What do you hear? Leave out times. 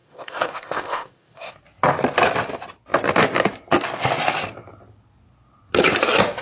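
Cardboard box and clear plastic packaging tray of a diecast model airliner being opened and handled.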